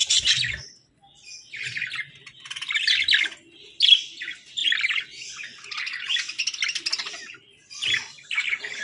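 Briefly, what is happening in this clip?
A flock of budgerigars, Hagoromo budgies among them, warbling and chirping in dense overlapping bursts with brief pauses, with an occasional short squawk. A few soft knocks sound now and then.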